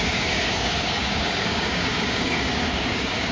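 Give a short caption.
BNSF double-stack container freight train, its well cars rolling past at speed: a loud, steady noise of steel wheels running on the rails.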